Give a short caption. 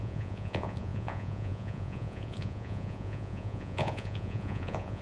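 Black slotted ladle knocking and clicking now and then against a steel stock pot and a metal plate as boiled fish pieces, shallots and lemongrass are scooped out of the broth. A steady low hum runs underneath.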